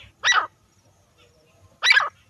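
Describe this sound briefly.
Female grey francolin calling.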